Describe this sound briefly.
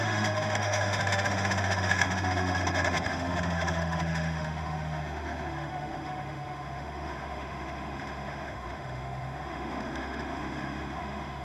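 Boat engine running steadily under a constant rush of wind and water, its pitch drifting slowly up and down.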